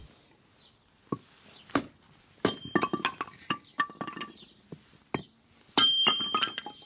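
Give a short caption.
Kitchen prep: sharp, irregular knocks of utensils on hard surfaces.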